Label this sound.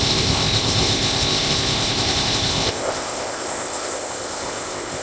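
outdoor ambience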